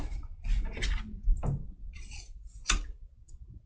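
Handling noises at a desk: a handful of sharp clicks, with a brief rustle a little after two seconds.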